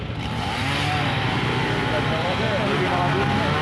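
Background chatter of several people talking, not close to the microphone, over a steady low hum.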